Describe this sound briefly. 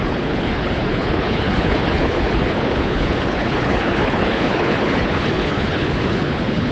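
Steady rushing noise of ocean surf and wind on the microphone, even in level throughout.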